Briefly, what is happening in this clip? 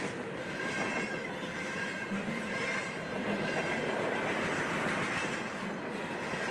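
Freight train cars passing at close range at speed: a steady, loud clatter of steel wheels over the rails, with faint high squealing from the wheels.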